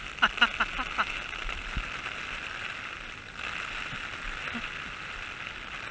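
Steady hiss of rain falling, with a few short vocal sounds about half a second to a second in.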